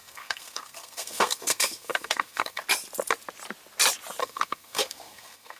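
Dry kindling being snapped and handled to light a charcoal barbecue: irregular sharp cracks and clicks, several a second, dying away about five seconds in.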